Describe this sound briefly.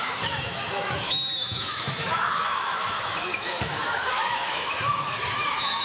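Volleyball gym sound: constant crowd chatter in a large hall, with many sharp ball strikes and bounces.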